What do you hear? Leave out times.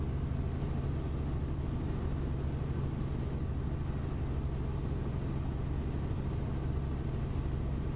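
Robinson R44 helicopter in cruise flight heard from inside the cockpit: the loud, steady drone of its rotors and six-cylinder Lycoming piston engine, with a strong low hum that does not change.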